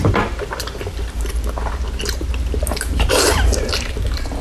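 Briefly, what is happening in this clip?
Close-miked chewing and biting of braised beef knuckle-bone meat and gristle, with many short, sharp crunches and wet mouth sounds throughout.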